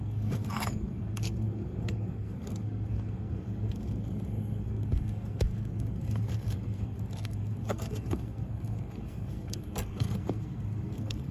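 Flat pry bar scraping and clicking under three-tab asphalt shingles, breaking their seal, with irregular crackles and a few sharper ticks; the old shingles sound brittle. A steady low mechanical hum runs underneath.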